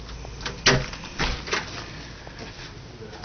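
A front door's latch clicking sharply about half a second in, followed by two softer knocks from the door as it moves.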